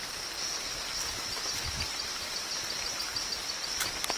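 Rainforest ambience: a steady high-pitched insect drone over an even hiss of rain, with a few faint clicks and low bumps.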